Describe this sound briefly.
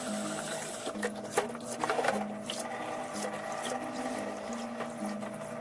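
Water splashing and dripping as hands slosh and squeeze boiled, rehydrated dried spinach in a basin of water and lift handfuls into a plastic colander.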